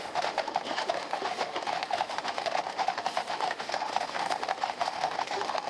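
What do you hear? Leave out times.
Shod hooves of a troop of cavalry horses clip-clopping on a tarmac road, many horses at once making a dense, unbroken clatter.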